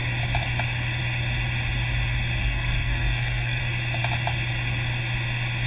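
Steady low hum with a few soft computer clicks in two small clusters, about half a second in and again about four seconds in, as a cabinet entry is picked in an estimating program's index.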